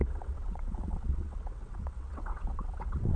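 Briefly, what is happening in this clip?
Muffled water sound heard through a camera held underwater: a low rumble of moving water with many small scattered clicks and pops.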